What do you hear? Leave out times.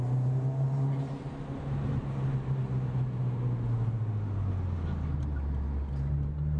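Turbocharged Subaru flat-four engine heard from inside the car's cabin while driving. The engine note holds steady.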